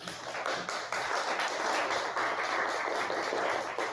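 Audience applauding: many hands clapping together, breaking out almost at once and holding steady.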